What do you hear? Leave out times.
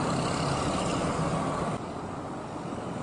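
Bus engines running and traffic noise at a busy bus terminal.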